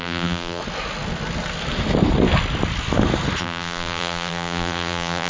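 Wind rumbling on the microphone and road-bike noise during a steady uphill climb, with a few louder bursts about two to three seconds in.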